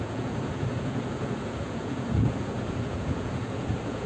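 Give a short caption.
Steady background noise, mostly low rumble with a little hiss, with a few soft low thumps.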